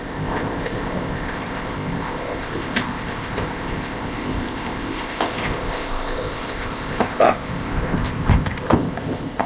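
Heavy hail and rain coming down in a steady rush during a hailstorm, with a handful of sharp knocks in the second half.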